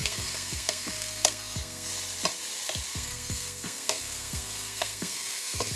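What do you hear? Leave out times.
Baby spinach sizzling as it wilts in a hot frying pan, tossed with kitchen tongs that click against the pan now and then.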